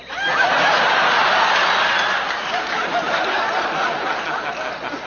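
Studio audience laughing: a wave of laughter that swells within the first half second, holds for a couple of seconds, then slowly dies away.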